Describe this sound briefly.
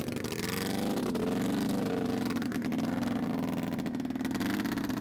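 Vintage snowmobile engine running loudly.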